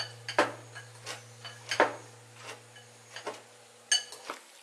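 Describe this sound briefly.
Metal spoon stirring raw sliced beef with onion and seasoning in a ceramic bowl: irregular clinks and scrapes of the spoon against the bowl.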